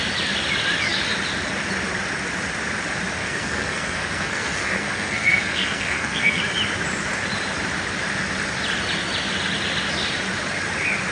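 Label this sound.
forest ambience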